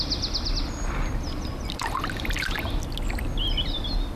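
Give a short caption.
Lake water splashing and sloshing as a big common carp is released by hand and kicks away with its tail.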